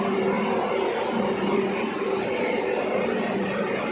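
Rotary salt dryer plant running: a steady mechanical whir from its centrifugal blower and drum, with a steady low hum under it.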